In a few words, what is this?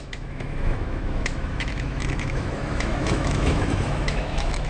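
white cane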